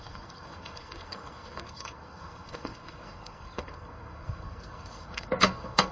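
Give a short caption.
Metal tools clinking during jacking and rear-wheel removal: faint scattered taps.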